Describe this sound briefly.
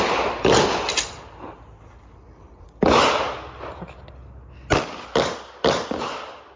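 A handgun fired repeatedly on a pistol range: more than a dozen single shots at an irregular pace, some in quick pairs, each with a short echo.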